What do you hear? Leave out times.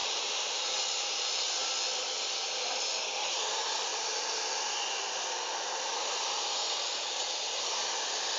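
Maktec MT243 cut-off saw, rated 2000 W and 3800 rpm and fitted with a toothed aluminium-cutting blade, running continuously while beef and bone are fed through it. It makes a steady, loud rushing noise.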